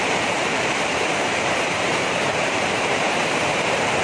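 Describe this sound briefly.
Loud, steady rush of a large waterfall pouring into rocky white-water rapids.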